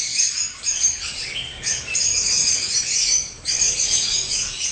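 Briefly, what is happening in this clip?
A flock of caged parrots, lovebirds and finches calling all at once, a dense, high, unbroken chatter, with wings fluttering as birds fly about the cages.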